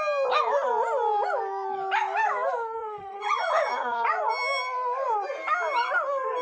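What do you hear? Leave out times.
Dogs howling along to a harmonica: long, wavering howls that slide up and down in pitch.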